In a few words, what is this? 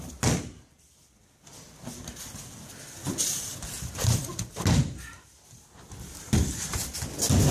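body slam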